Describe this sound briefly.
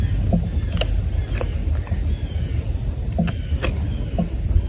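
A steady high insect drone, with scattered sharp clicks and cracks of a large fixed-blade knife, an Extrema Ratio Tuscan, cutting a notch into a stick of wood.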